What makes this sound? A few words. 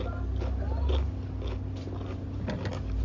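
chewing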